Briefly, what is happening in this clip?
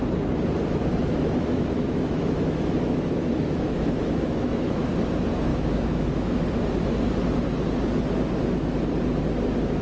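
The four Wright R-1820 Cyclone radial engines of a Boeing B-17 Flying Fortress running steadily in flight, heard from inside the cockpit as a constant deep drone mixed with the rush of air.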